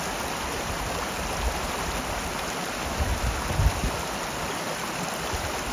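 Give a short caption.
Steady, even hiss of running water.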